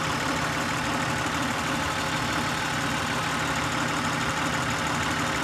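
Acura TL 3.2-liter V6 idling steadily with cylinder 5's ignition coil unplugged for a cylinder drop test, running on the remaining cylinders as its idle speed drops.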